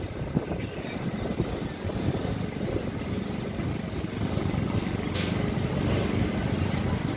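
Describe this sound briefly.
Yamaha NMAX scooter's single-cylinder engine running at low road speed, its level swelling and easing off as the throttle opens and closes.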